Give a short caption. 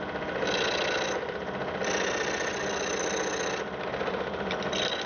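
Scroll saw running with a sandpaper strip clamped in place of the blade, the strip stroking up and down against the inside edges of a thin wood cutout: a steady machine hum under a continuous rasp of sandpaper on wood.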